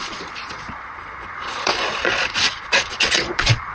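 Paper being handled at a craft desk: faint for about two seconds, then a handful of short sharp clicks and light rustles of paper.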